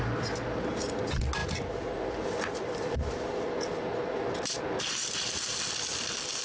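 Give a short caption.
Light metallic clinks and cable handling over a steady hum.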